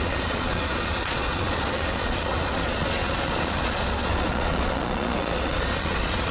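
Steady background noise with a low rumble and a hiss, broken by two short sharp clicks, one about a second in and one near the end.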